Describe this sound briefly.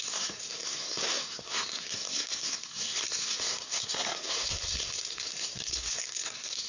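Thin clear plastic packaging crinkling and rustling as a rolled diamond-painting canvas is handled, slid out of its sleeve and unrolled.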